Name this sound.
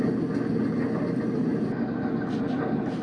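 sound machine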